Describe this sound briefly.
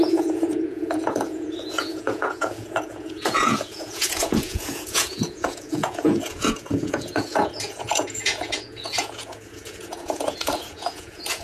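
Irregular light metallic clinks and clicks as a clutch release fork, its bearing and metal retainer clip are handled and fitted onto the pivot pin inside a BMW manual transmission's aluminium bellhousing.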